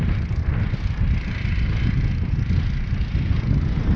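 Wind buffeting the microphone, with the drone of a homemade snow vehicle's 20 hp engine running some way off.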